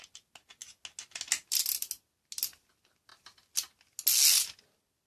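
Hand socket ratchet clicking in quick runs as a bolt through a stack of steel washers is tightened down, with small metal clinks. A louder, longer rasping run of clicks comes about four seconds in.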